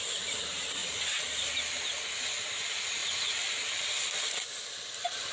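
Spice-coated chicken sizzling in oil in a metal pot while a ladle stirs and turns it, with a steady hiss and the ladle knocking against the pot twice, about one and four seconds in.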